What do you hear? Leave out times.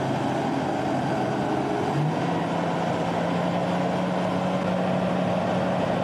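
An engine running steadily at an even speed, without revving.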